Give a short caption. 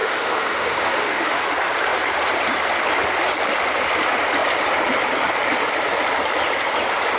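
Shallow seasonal river running again after rains, its water rushing and babbling steadily over rocks.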